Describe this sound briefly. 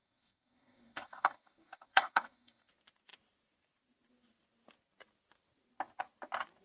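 Small toy pieces being handled, knocking and clicking together in a few short clusters, over a faint low murmur.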